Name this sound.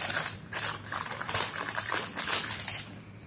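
packaging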